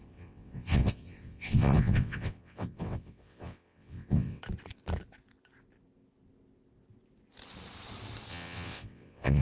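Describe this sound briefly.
Handling noise on a phone's microphone: irregular knocks, thumps and rubs as the phone is moved about with its lens covered.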